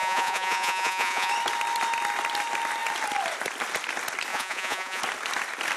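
An audience applauding, with a long held whoop over the clapping that trails off about three seconds in. The clapping carries on, with individual claps standing out more toward the end.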